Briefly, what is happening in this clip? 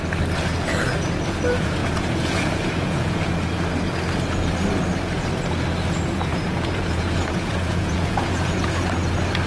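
Motor cruiser's inboard engine running at low speed, a steady low hum.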